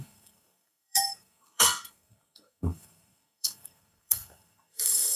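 Cutlery and dishes clinking while eating: about six separate clicks and knocks of utensils against bowls, one about a second in with a short ring, then a half-second hissing noise near the end.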